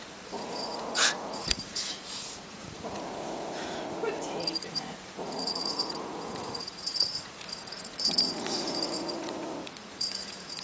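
A kitten growling low over a feather toy it is guarding, in about five rumbling stretches of a second or so each with short pauses between. The little bell on the toy jingles between growls as the kitten bites and paws at it.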